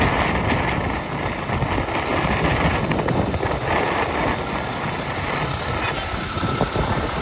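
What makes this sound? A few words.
fire truck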